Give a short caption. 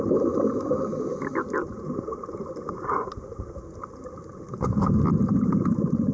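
Scuba regulator breathing underwater.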